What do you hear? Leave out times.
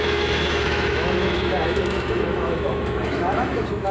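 Shop ambience: indistinct voices of people talking at a service counter over a steady low hum.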